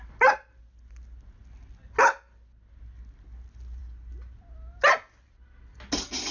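A large husky-type dog giving three short barks, spaced about two seconds apart, followed by a brief rush of noise near the end.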